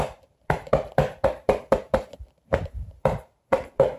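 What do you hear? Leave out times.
A hand slapping a belly again and again, about twenty sharp slaps in an uneven rhythm, done to imitate clapping.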